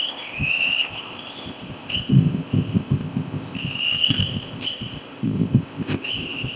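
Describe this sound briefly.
A chorus of spring peepers: many short, high, rising peeps, overlapping and repeating.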